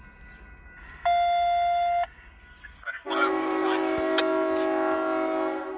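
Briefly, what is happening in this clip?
Diesel locomotive horn, on the lead unit, a rebuilt GE AC6000CW.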